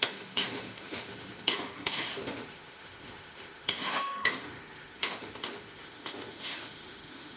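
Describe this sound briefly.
A metal slotted spoon stirring thick black-eyed pea gravy in a metal pan. It scrapes and clinks against the pan in about fifteen irregular strokes, some ringing briefly.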